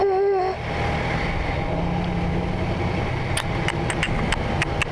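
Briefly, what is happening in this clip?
Yamaha FZ1's inline-four engine idling at a standstill, a steady low running.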